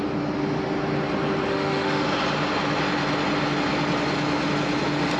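Large diesel engine of harvest machinery running steadily, a constant drone with no change in speed.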